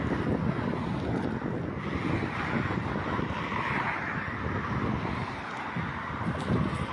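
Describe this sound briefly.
Continuous noisy rush of street traffic mixed with wind on the phone's microphone, steady in level.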